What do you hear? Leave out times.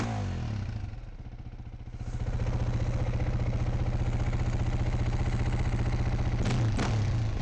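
KTM 450 dirt bike's single-cylinder four-stroke engine running at low revs inside a corrugated steel culvert.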